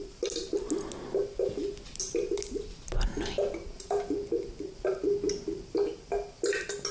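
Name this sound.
plops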